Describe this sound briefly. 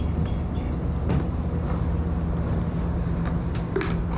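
A steady low hum, with a few light clicks and knocks as a jar of prawn bait is handled and fished from over a collapsible net prawn trap.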